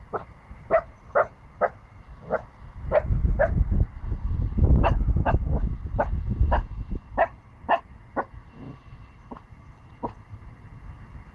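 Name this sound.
dog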